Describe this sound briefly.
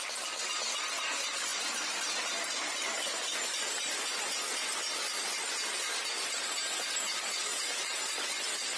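Continuous din of many residents clapping and clanging metal plates and utensils across the neighbourhood, a dense, steady clatter with no letup: the Janta curfew clapping salute.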